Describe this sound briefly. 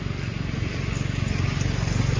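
A motor vehicle passing by.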